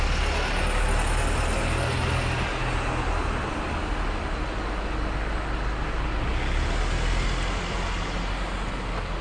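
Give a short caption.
Road traffic on a city street.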